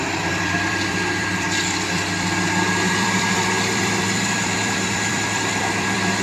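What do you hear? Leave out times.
Concrete mixer truck's diesel engine running steadily while the drum discharges concrete down the chute, with a steady high whine over the engine's low hum.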